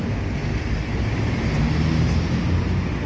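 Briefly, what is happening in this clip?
Busy street traffic: jeepneys, cars and motorcycles passing close by with a continuous engine and tyre rumble.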